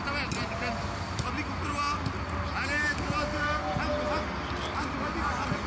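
Voices calling and shouting across a football training pitch, with a few short sharp knocks of balls being kicked.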